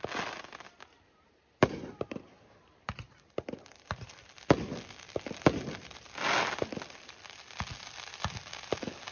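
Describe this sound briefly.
Fireworks finale: a rapid barrage of aerial shell bursts and crackle.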